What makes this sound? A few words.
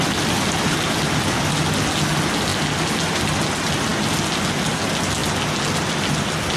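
rain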